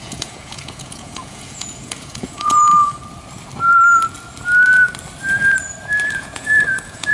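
A person whistling a run of held notes, each one a step higher than the last, starting about three seconds in. Faint crackling from a campfire underneath.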